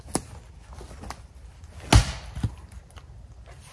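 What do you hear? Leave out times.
Small camp axe, an old axe head on a new hickory handle, splitting firewood on a chopping block: about half a dozen sharp chops.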